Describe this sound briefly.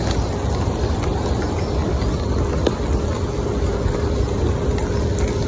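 Rain falling steadily onto the surface of a shallow creek, an even hiss of many drops.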